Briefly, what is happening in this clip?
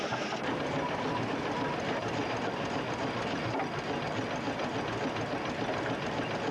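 Steady, loud mechanical din of a steam-powered sawmill: the stationary steam engine and its big flywheel running while a circular saw cuts through logs.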